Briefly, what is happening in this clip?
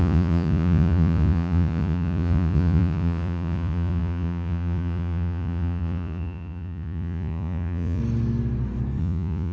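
Kawasaki Z900's inline-four engine running at a steady cruise under heavy wind rush.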